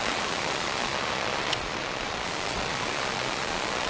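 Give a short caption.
Steady rushing of a waterfall, an even wash of falling water with no pauses.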